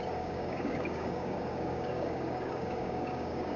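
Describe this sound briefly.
Steady drone of a Hankyu Ferry car ferry under way, heard inside its lounge: engine and ventilation noise with a constant hum.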